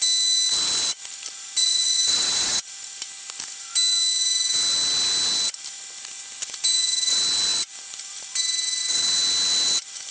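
Horizontal metal-cutting bandsaw cutting EN8 mild steel bar into short lengths: a high-pitched ringing, rasping blade noise. Loud stretches of one to two seconds start and stop abruptly, with quieter stretches between them.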